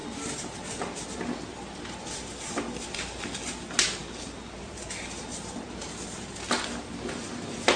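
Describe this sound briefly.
Hands crushing and crumbling moulded blocks of compacted baking soda: a dry, gritty crunching, with four sharper cracks as pieces snap.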